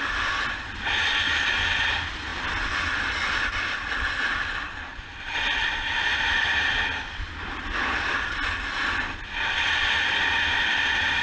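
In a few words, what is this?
snowboard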